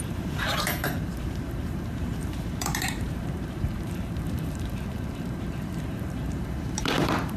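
Serving spatula and metal fork scraping and clinking against a glass baking dish as a slice of baked fettuccine is cut and lifted out. There are three short scrapes: about a second in, about three seconds in, and the loudest about seven seconds in.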